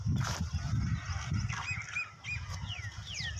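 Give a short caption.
Birds calling.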